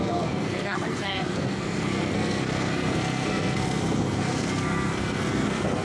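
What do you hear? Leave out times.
Wind rushing over the microphone while riding a Honda Cub motorcycle on a wet road, with its small four-stroke single-cylinder engine running underneath.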